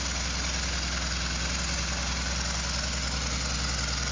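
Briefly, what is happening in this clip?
Home-built steam motorcycle engine running steadily on compressed air at about 6 atmospheres, with an even low hum and a hiss of air. It runs smoothly, its reworked valves and enlarged steam passages working well.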